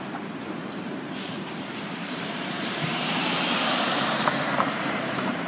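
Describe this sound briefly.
Steady city street traffic noise from passing vehicles, among them a Nova Bus LFSe battery-electric city bus moving through and turning at the intersection.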